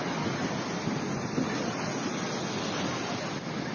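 Sea surf breaking and washing up the sand in a steady rushing noise.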